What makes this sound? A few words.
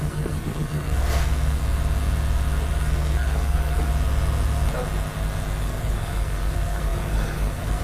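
hum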